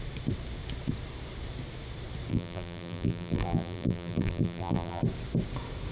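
Computer mouse being moved and clicked on a desk to draw handwritten letters: a run of soft, low knocks, a few spread out at first, then a quick cluster of about ten near the middle, over a faint steady hum.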